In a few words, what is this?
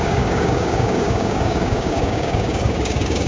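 diesel locomotive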